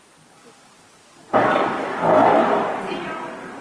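Indistinct voices in a large, echoing hall. They start suddenly about one and a half seconds in and fade out over the next two seconds.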